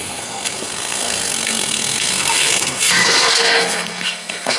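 BMX bike riding up close on paving, the tyre noise growing steadily louder, loudest from about three to four seconds in, then falling away.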